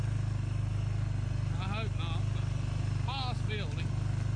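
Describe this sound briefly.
Four-wheeler (ATV) engine running at a steady pace while riding, a low even drone throughout, with a man's voice talking over it at intervals.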